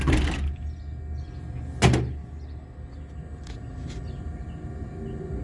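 School bus doors and compartment panels being shut: a loud clattering slam at the start, a second sharp bang about two seconds in, then a couple of light clicks, over a steady low hum.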